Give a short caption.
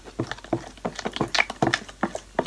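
A metal spoon clicking and tapping against a container while stirring slime glue.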